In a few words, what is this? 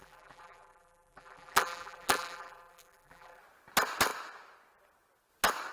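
pistol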